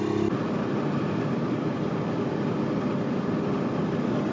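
Semi truck's engine and tyre noise heard inside the cab while driving at highway speed. About half a second in, a steady engine hum gives way to an even road noise.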